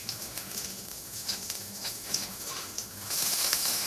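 Chicken drumsticks sizzling and crackling on the wire rack of an electric grill. About three seconds in the sizzle turns into a louder, steady hiss.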